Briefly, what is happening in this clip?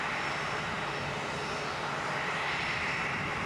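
Boeing 737-800's CFM56-7B jet engines running steadily at low thrust as the airliner taxis, a constant hiss with a high steady whine.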